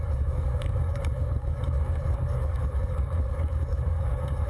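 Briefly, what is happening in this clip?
Wind rushing over the microphone of a handlebar-mounted camera on a road bicycle riding at speed: a loud, steady rumble.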